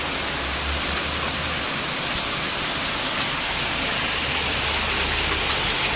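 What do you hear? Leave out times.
Torrential rain mixed with hail pouring down onto roofs and a flooded street: a dense, steady rushing hiss.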